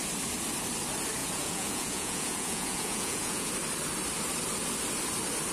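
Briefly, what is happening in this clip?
Manavgat Waterfall, a wide, low river cascade, rushing with a loud, steady noise of falling white water.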